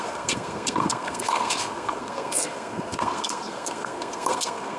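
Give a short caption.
Tennis balls struck with rackets and bouncing on a hard court.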